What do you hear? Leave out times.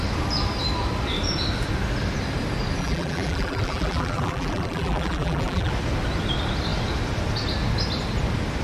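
Steady outdoor ambient noise with small birds chirping in short scattered bursts, in three clusters across the stretch.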